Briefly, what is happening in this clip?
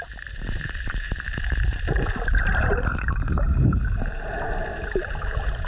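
Water sloshing and rumbling against a camera held underwater, with irregular muffled bumps as it is moved through the water.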